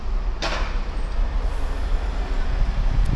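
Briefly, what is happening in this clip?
Outdoor town-street ambience: a steady deep rumble of wind on the microphone and road traffic.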